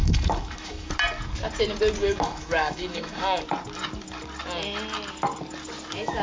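Cooking clatter: a ladle stirring soup in an aluminium pot while tomatoes are ground by hand in a clay bowl, with a sharp knock every second or so.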